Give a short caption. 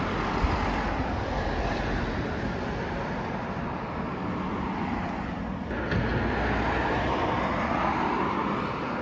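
Road traffic going by: a steady wash of car and engine noise, with vehicles swelling past now and then.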